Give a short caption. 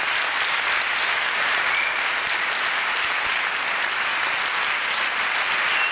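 Audience applause: a large crowd clapping steadily and densely.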